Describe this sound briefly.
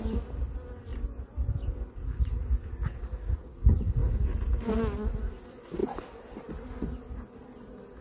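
Honeybees buzzing around an opened hive, with a bee flying close past the microphone a couple of times, over low rumbling handling noise. A high, evenly pulsing chirr runs steadily behind it.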